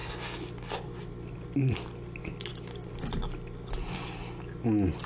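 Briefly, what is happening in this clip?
A person eating loaded fries with a metal fork.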